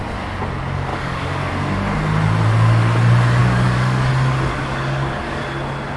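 Street traffic: a motor vehicle's engine hums low and steady. It grows louder and rises a little in pitch around the middle, then eases off.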